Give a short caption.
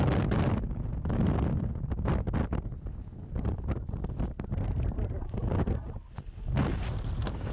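Loud wind rushing over a skydiver's camera microphone during the jump, buffeting unevenly with a few brief dips.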